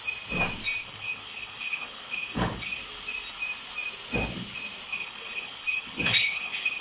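Seeni bello dough deep-frying in hot oil in a metal pan: a steady sizzle, with four soft low thumps about two seconds apart.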